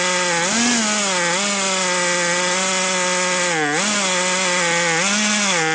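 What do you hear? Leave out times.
Two-stroke petrol chainsaw in a chainsaw mill, running at high speed under load as it rips lengthwise through a log. The engine pitch wavers as the cut loads it, dipping briefly a few times.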